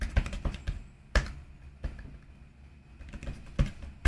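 Typing on a computer keyboard: a quick run of keystrokes, one louder key tap about one and a half seconds in, a pause with only faint taps, then another sharp keystroke near the end.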